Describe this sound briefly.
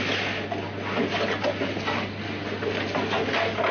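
Cardboard box flaps being folded open and the packaging inside handled: irregular rustling and scraping of cardboard with a few light knocks.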